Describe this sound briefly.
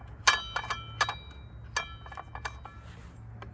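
Steel circular saw blade and its mounting hardware clinking on a brushcutter's gearhead shaft as the blade is fitted. The blade and washer knock against each other in scattered sharp metallic clinks.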